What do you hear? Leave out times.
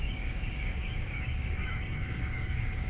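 Outdoor birdsong: many small birds chirping together.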